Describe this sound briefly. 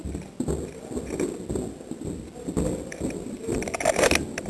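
Quick footsteps on a wooden floor with gear and clothing knocking and rubbing close to the body-worn microphone, in an uneven run of thumps.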